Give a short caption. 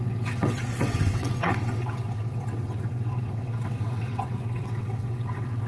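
Aquarium equipment humming steadily under faint trickling and bubbling water.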